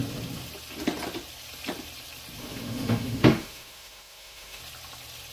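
Hamburger patties frying on a griddle, a steady sizzling hiss from the hot fat. About three seconds in, a sharp knock stands out above the sizzle.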